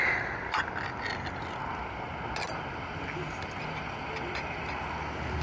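Pull-tab lid of a metal can of boiled peanuts being pried open by hand. One sharp metallic click comes just under a second in, then a smaller double click a couple of seconds later, over steady background hiss. A low rumble rises near the end.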